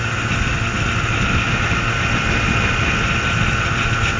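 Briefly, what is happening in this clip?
Antique outboard motor running steadily, heard from aboard the small aluminum boat it is pushing along.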